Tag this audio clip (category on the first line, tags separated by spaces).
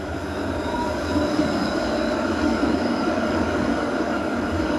Sound effects > Vehicles
Tram Transportation Vehicle